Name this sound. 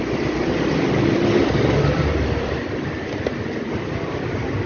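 road traffic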